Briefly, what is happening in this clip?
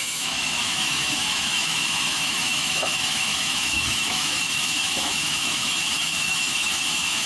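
Large vertical band sawmill running with a steady high whine.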